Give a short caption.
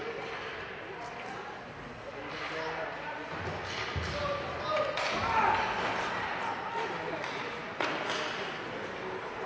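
Ice hockey game sound: spectators' voices and shouts over repeated sharp clacks and thuds of sticks, puck and boards.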